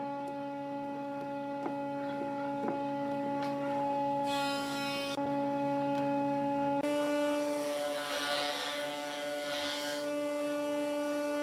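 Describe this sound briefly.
Woodshop power tools over a steady motor hum.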